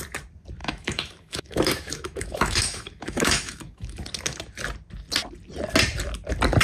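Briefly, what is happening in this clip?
Thick slime mixed with small foam beads being squeezed and kneaded by hand.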